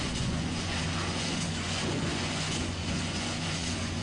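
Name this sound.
welding arc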